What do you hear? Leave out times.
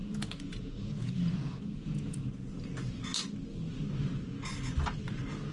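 Small, irregular clicks and taps of a precision Torx T5 screwdriver and small metal parts as screws are worked out of a MacBook Pro.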